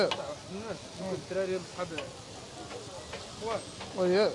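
Burger meat sizzling on a hot griddle, a steady hiss throughout, with a voice calling out loudly twice, shortly after the start and again near the end.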